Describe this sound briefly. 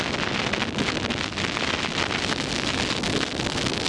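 Wind rushing over the microphone of a camera filmed from a moving car, with steady road noise underneath.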